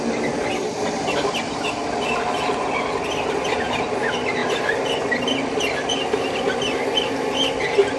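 Cable-hauled 2.7 m flat manure scraper running along a concrete manure channel under load, making a steady mechanical drone with frequent short, high squeaks.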